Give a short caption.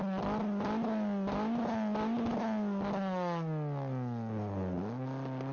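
1993 Mitsubishi Colt 1.3's four-cylinder engine free-revving through a large single aftermarket exhaust tip.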